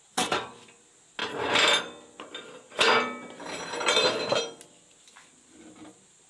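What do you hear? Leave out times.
Kitchen work: scattered clinks and knocks of utensils and dishes.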